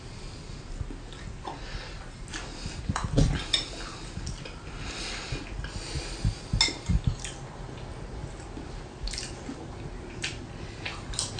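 Metal spoon clinking against a bowl as someone eats, light irregular clinks every second or so.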